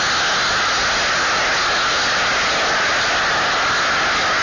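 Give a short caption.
Steady jet engine roar, a loud hissing rush that neither rises nor falls.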